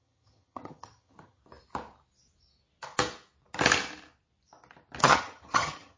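A metal spoon and containers of glass and plastic clinking and clattering together as lunch boxes are packed: a few light taps, then louder clatters about three and five seconds in.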